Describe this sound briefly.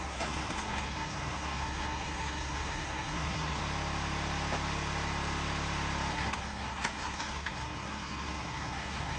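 Small engine of a log splitter running steadily.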